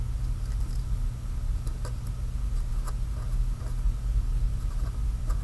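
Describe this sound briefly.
Marker pen writing on paper: light, irregular ticks and scratches as the tip touches down and moves, over a steady low hum.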